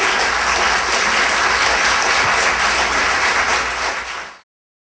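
Audience applauding, a dense steady clapping that fades out about four and a half seconds in, leaving silence.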